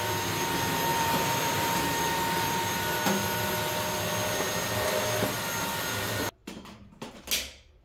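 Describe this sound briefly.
Beko cordless stick vacuum cleaner running steadily with a high whine over a tile floor, with a couple of sharp knocks along the way.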